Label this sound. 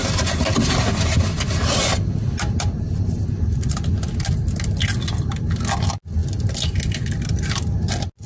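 frying pan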